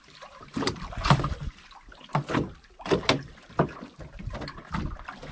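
Water slapping and splashing against the hull of a small boat drifting at sea, in irregular short knocks over a low wind rumble.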